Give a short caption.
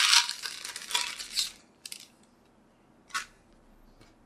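Bubble wrap and plastic packaging crinkling as they are handled.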